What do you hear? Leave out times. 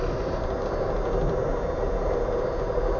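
Amtrak California Zephyr passenger train running at speed, heard from inside the car: a steady low rumble with a constant hum.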